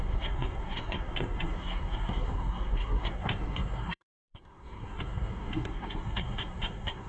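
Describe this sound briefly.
A pigeon's beak pecking seed on a wooden bird-table tray: rapid, irregular taps.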